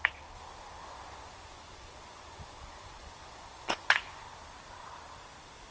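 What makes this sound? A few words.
slingshot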